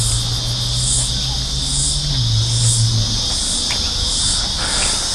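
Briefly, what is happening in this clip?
Insects buzzing steadily in the trees.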